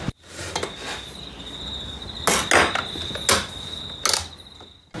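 Four light metallic clinks in the second half, from a socket driver and small metal parts being handled on a workbench, over a faint steady high-pitched whine.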